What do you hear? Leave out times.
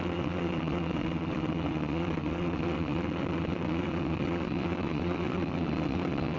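Quadcopter's electric motors and propellers running steadily, heard through the camera mounted on the craft as a dense multi-tone hum.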